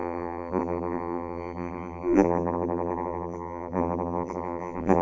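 Tennis ball struck hard with a racket at close range, twice, about three seconds apart, on forehands in a rally, each hit echoing through a large indoor hall. Softer, more distant hits from the other end of the court come between them.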